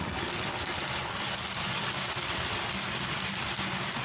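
Model train running past on the track: a steady rolling hiss of wheels on rail with a low motor hum, swelling as the locomotives pass close by and easing off near the end.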